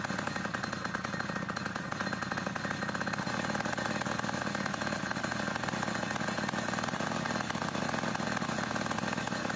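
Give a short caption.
Stihl chainsaw ripping lengthwise through a dense ulin (Borneo ironwood) log, the engine running under load.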